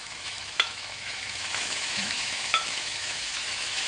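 Diced raw chicken frying with chopped onion in a pan, the sizzle growing louder about one and a half seconds in as it heats. A wooden spoon stirs it, knocking against the pan twice.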